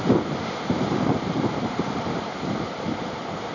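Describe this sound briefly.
Wind gusting on the microphone over the wash of choppy surf.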